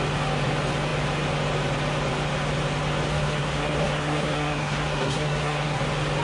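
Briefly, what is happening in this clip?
A fan or small appliance motor running steadily with a constant low hum.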